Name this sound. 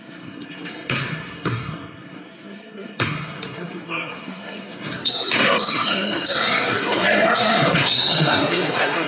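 basketball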